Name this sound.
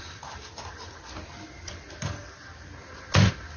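handling noise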